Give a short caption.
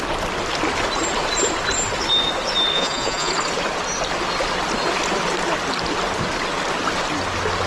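Steady rush of flowing river water.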